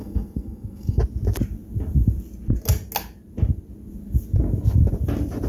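Irregular knocks, thumps and clicks of handling and movement, with a switch clicking as the ceiling fan's lights are turned on.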